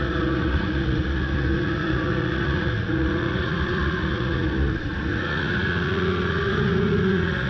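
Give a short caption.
Snowmobile engine running under way as the machine crosses snow.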